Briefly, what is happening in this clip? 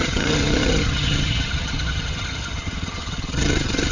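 2015 KTM 450 XC-F four-stroke single-cylinder dirt bike engine running hard along a trail, its note rising and falling with the throttle and louder in two long pulls. It is broken by a few sharp knocks and rattles as the bike hits bumps.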